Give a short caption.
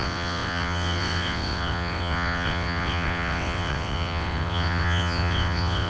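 Birdsong.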